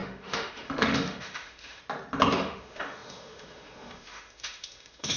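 Front hood of a Porsche 987 Cayman being released and lifted open: a few clunks and rattles from the lid and its latch, the loudest about two and a half seconds in, with a short rattle near the end.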